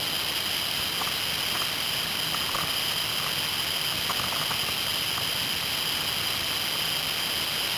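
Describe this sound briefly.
Kawasaki ZR-7S motorcycle ridden at speed: loud, steady wind and road rush over the bike-mounted camera, with the air-cooled inline-four engine running beneath it.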